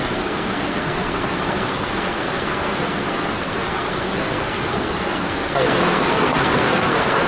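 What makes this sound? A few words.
river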